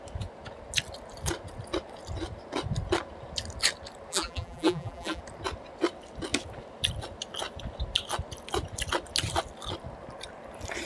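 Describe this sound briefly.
Close-miked mouth sounds of a man eating rice and mutton curry by hand: wet chewing and lip-smacking, with many small irregular clicks.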